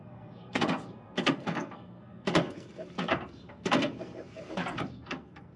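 Old Genie boom lift's hydraulic drive being worked: a run of about seven short, sharp mechanical clunks and hisses, spaced irregularly, over the faint steady whine of a small hydraulic pump.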